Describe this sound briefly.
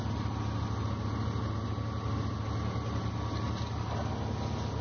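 A small engine running steadily at idle, a low, even hum with a fine regular pulse, typical of the generator or hydraulic power unit that drives a butt fusion machine.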